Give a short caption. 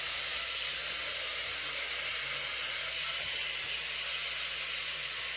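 A steady, even hiss, with faint wavering tones underneath.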